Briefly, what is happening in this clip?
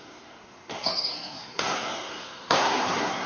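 Badminton rally.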